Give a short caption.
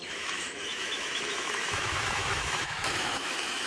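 Small electric motor of a toy DIY tractor running and turning a belt-and-pulley drive to a miniature grain mill.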